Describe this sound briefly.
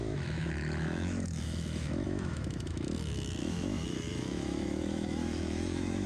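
Dirt bike engine heard from on board while riding a motocross track, the revs rising and falling over and over as the rider accelerates and backs off.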